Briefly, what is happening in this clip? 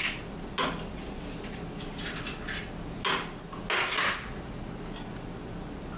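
Kitchen handling clatter: scattered sharp knocks and clicks of a plastic bottle, a plastic ice cube tray and a plastic cup on the counter, with a run of clicks as ice cubes are tipped from the tray into the cup.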